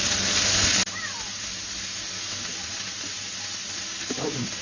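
Shredded cabbage and mixed vegetables sizzling as they are stir-fried in a pan; about a second in the sizzle drops abruptly to a much quieter hiss.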